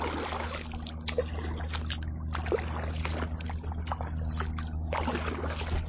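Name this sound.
kayak paddle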